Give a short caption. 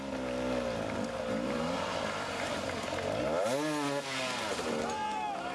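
Several hard enduro dirt bike engines revving in repeated rising and falling bursts as riders fight their bikes up a steep muddy climb, with spectators shouting and talking over them.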